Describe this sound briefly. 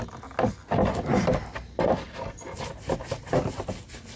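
A small brush scrubbing grime from a chainsaw's sprocket and clutch housing with gasoline, in quick, irregular scratchy strokes.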